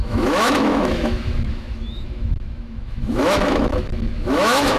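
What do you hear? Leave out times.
Lamborghini Huracan's 5.2-litre V10 revved repeatedly through a Ryft titanium exhaust, about ten sharp blips that rise in pitch and fall back to idle between them.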